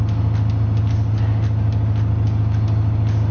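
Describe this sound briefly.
Single piston engine and propeller of a Piper Arrow light aircraft running steadily, heard from inside the cockpit.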